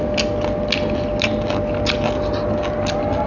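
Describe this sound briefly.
Close-up eating sounds of crisp fried fish.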